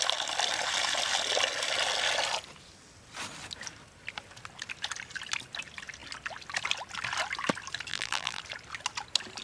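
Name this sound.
water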